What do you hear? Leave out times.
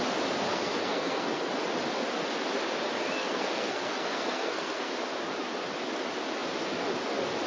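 Sea surf from swell waves breaking on the beach: a continuous rushing wash that rises a little in level now and then.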